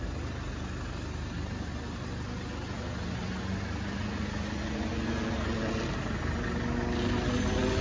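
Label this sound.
car engine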